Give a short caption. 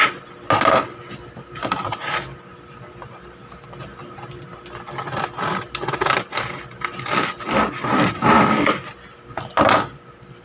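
Bread knife sawing through crusty sourdough loaves on a wooden cutting board, in three bouts of rasping strokes with quiet gaps between. A few sharp knocks stand out as the loudest sounds.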